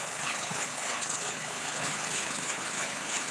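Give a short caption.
RSB 120 joint cleaner running: its small engine drives rotating wire brushes that scour dust and debris out of an expansion joint in concrete pavement. The noise is steady and harsh, with a strong high hiss.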